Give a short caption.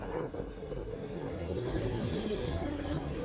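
Konstal 105N2K tram running, a steady rumble of wheels on rails and traction equipment.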